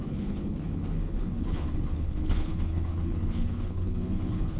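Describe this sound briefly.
Alexander Dennis Trident Enviro400 double-decker bus heard from inside while driving: its diesel engine and gearbox running.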